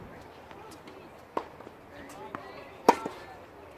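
Tennis ball struck by racquets in a baseline rally: a fainter, distant hit about one and a half seconds in, then a much louder close hit about three seconds in, with a soft bounce just before it.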